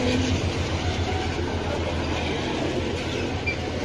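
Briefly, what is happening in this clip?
Freight train of covered hopper wagons rolling steadily past close by: a continuous rumble of steel wheels on the rails, with a rhythmic clickety-clack as the trucks cross the rail joints.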